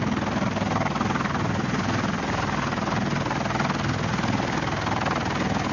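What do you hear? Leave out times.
Bell Boeing MV-22 Osprey tiltrotor on the ground in helicopter mode, its two turboshaft engines and proprotors running steadily at a loud, even level.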